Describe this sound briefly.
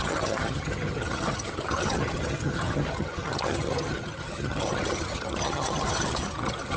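An electric mountain bike ridden fast over a bumpy dirt trail: uneven rattling and knocking of the bike over the ground, with tyre and wind noise.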